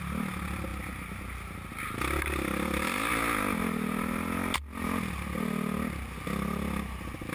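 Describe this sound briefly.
Off-road dirt bike engine revving up and falling off again and again as the rider works the throttle through the trail, with scraping and rattling from the bike over rough ground.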